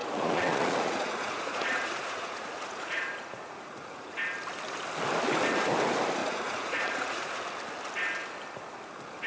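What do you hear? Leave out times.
Ocean surf.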